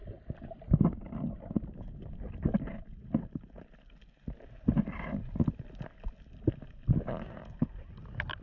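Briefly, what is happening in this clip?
Muffled underwater sound through a camera's waterproof housing: water swirling and gurgling, with irregular knocks and bumps as the diver moves and handles things.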